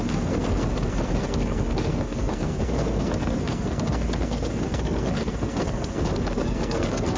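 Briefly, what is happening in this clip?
Steady wind rumbling on the microphone aboard a boat under way, with the noise of the boat and the water beneath it.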